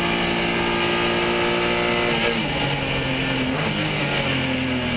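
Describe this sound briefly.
BMW 328i race car's engine heard from inside the cockpit under hard acceleration. The pitch climbs and drops sharply at two upshifts early on, holds high down the straight.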